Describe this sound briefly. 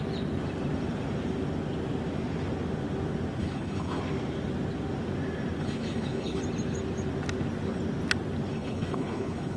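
A steady low hum with faint bird calls now and then.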